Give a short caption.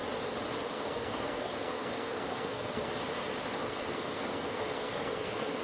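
Brush-roller potato peeling and washing machine running steadily: the motor and turning rollers hum and rumble, mixed with the hiss of the water spray and potatoes tumbling over the brushes.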